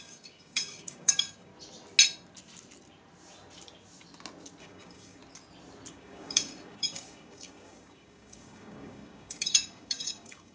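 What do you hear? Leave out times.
Metal spoon and fork clinking and scraping on a ceramic plate while eating, in sharp clicks that come in runs.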